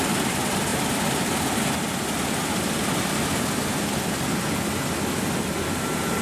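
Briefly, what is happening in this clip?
Claas Lexion 7500 Terra Trac combine harvester running under load while threshing soybeans with its Convio 930 header: a loud, steady blend of engine and threshing noise.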